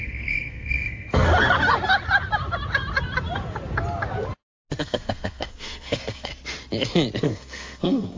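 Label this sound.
cricket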